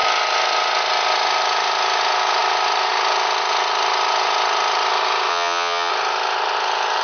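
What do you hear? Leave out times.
Small portable generator engine running steadily.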